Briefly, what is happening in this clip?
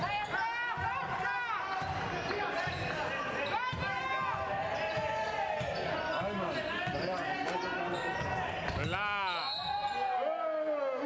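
Basketball game in a sports hall: a ball bouncing repeatedly on the wooden court amid players' and coaches' shouts and calls.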